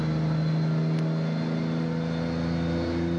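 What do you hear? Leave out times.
Turbocharged drift car engine running under load on a chassis dynamometer during a tuning run, its revs rising and falling several times.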